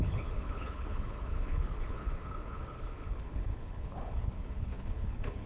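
Mokwheel Granite electric trike being ridden: wind buffeting the microphone and a steady low rumble of riding noise, with a faint steady whine for a few seconds near the start.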